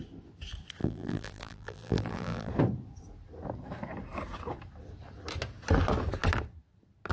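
Irregular clicks, knocks and handling rustle of an animal hair clipper's detachable blade being taken off and a new one fitted, with the clipper motor not running. The loudest knocks come in a cluster near the end.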